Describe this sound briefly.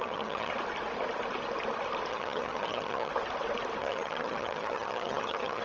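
Small rocky waterfall on a mountain stream, water running steadily over the rocks.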